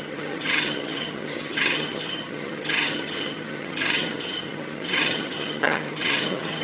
Vibrating heater above the door in the waiting room